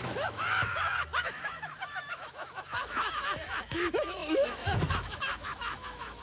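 Several voices laughing and snickering in quick, uneven bursts, the laughter given to the horses as if they were laughing. It breaks off abruptly about six seconds in.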